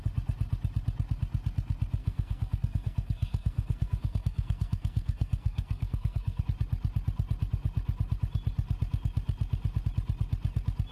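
Honda CB350 RS's 348 cc single-cylinder engine idling at the exhaust, an even train of about seven firing pulses a second. It is switched off near the end and cuts out at once.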